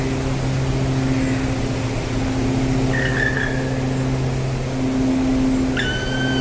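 Black woodpecker giving two drawn-out, even-pitched calls, a faint one about three seconds in and a clearer one about five and a half seconds in, over a loud steady low hum.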